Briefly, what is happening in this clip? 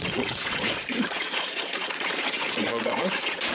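Vinegar pouring in a steady stream from plastic bottles into a bucket of liquid, with a few sharp clicks along the way.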